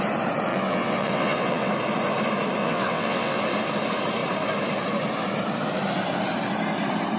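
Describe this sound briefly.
Barnala combine harvester running steadily while harvesting paddy: a constant, even drone of engine and machinery.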